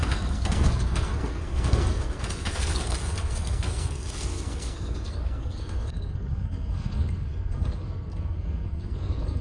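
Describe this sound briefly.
Street traffic noise: a steady deep rumble of passing road vehicles.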